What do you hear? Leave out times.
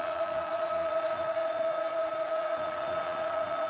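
A single loud, steady tone held without a break, over an even hiss of background noise such as a crowd's roar.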